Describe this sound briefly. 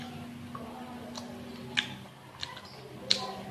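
Wet mouth clicks and smacks from chewing small orange segments.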